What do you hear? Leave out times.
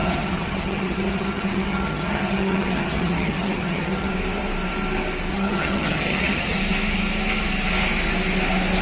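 Construction-site machinery engines running steadily: a continuous low drone with a thin constant whine above it.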